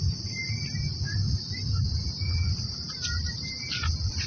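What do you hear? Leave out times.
Insects droning outdoors: one continuous, high-pitched buzz that holds steady throughout.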